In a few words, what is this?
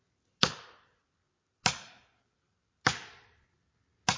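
axe on wedge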